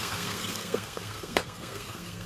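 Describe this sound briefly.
Blended masala gravy sizzling as it is poured into hot melted butter in a metal pan and stirred, the hiss starting loud and slowly dying down as the pan cools under the gravy.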